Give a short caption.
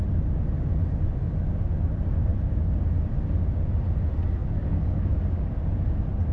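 Inside a Volvo FH truck cab at highway speed: the diesel engine and tyres make a steady, loud low drone and rumble.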